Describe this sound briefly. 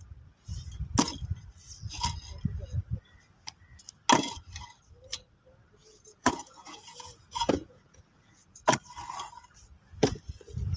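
Broad-bladed hoe chopping into dry, hard earth.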